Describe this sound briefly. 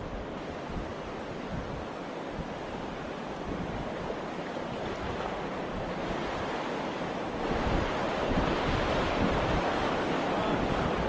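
Fast river water rushing through rapids around a kayak, with wind buffeting the camera microphone.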